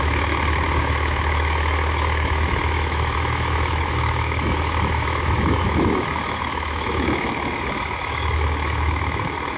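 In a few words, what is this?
tractor engine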